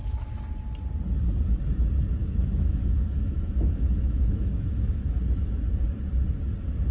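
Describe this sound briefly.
Steady low rumble of a passenger train under way.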